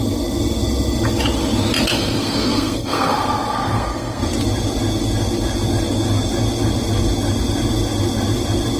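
Faceting machine's lap motor humming faintly and steadily, with a couple of light clicks about two seconds in as the mast is adjusted.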